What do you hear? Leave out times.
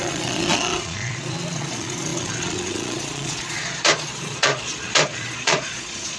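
A low, steady drone.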